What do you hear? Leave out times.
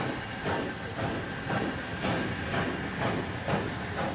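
USATC S160 2-8-0 steam locomotive pulling away with a train.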